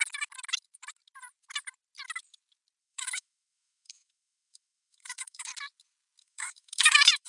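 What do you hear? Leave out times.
A man's speech played back fast-forwarded, so the voice comes out high-pitched and garbled in short bursts with gaps between them.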